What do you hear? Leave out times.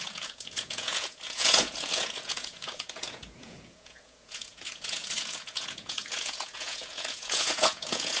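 Foil wrappers of Bowman baseball card packs crinkling and tearing open, with irregular rustling and sharp clicks as packs and cards are handled.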